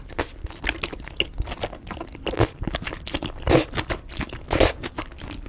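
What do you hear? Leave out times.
Close-miked eating: a mouthful of jjajangmyeon (black bean noodles) being chewed, with a string of sharp, loud crunching bites at irregular intervals.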